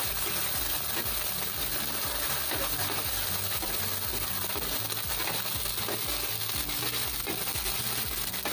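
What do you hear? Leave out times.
Canned sardines in tomato sauce sizzling in a nonstick frying pan on a gas stove.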